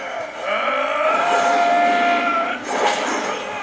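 Soundtrack of an anime episode: one long, steady pitched sound held for about two seconds, followed by a short burst about three seconds in.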